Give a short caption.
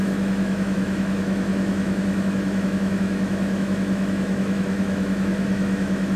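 A steady low electrical hum at one constant pitch, with a faint even hiss beneath it.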